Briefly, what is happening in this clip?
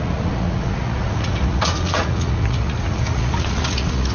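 Bobcat E19 mini excavator's diesel engine running steadily under hydraulic load.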